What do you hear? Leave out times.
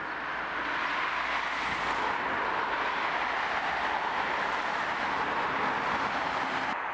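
Road traffic passing close by.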